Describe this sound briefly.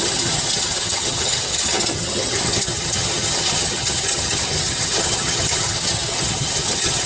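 Metal Beyblade top spinning on a large plastic dish, a steady whirring scrape broken by frequent rattling clicks as it skids and knocks across the surface.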